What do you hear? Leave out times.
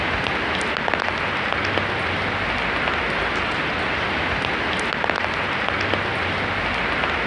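Steady rain hiss.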